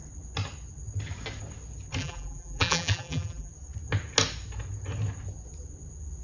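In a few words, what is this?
plastic bag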